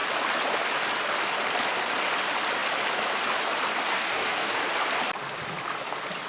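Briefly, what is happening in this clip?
Small rocky stream rushing steadily over stones.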